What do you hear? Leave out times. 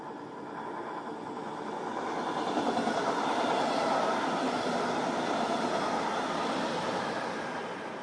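A DB Regio double-deck push-pull train, with a Class 146 electric locomotive at the rear, passing close at speed: wheels running on the rails in a steady rush of noise.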